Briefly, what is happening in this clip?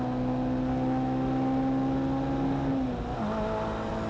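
Toyota 4A-GE 20-valve twin-cam four-cylinder engine pulling a manual Corolla through its gears, heard inside the cabin.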